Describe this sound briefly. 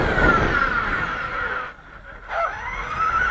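Traxxas E-Revo brushless RC truck driving, heard from its onboard camera: the electric motor's whine rises in pitch with each burst of throttle, several times, over tyre and wind noise.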